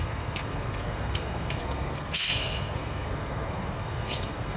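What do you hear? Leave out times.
Cap twisted off a plastic bottle of Coca-Cola.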